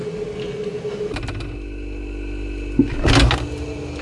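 A steady low hum, then a click and a short, loud thump with rustling about three seconds in: the camera being handled and set down by an open refrigerator.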